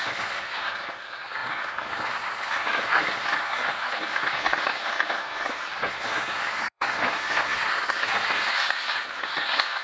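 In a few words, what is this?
boat hull water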